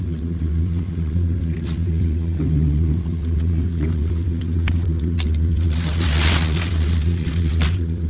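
Steady low rumble, with scattered sharp crackles and snaps near a small wood fire and a short rustling hiss about two-thirds of the way through.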